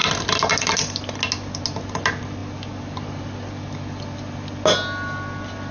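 Thick tomato sauce glugging and splattering out of a tin can into a metal pressure-cooker pot for about the first second, then a few last drips. Near the end, one sharp metallic clink with a brief ring as the can knocks against the pot.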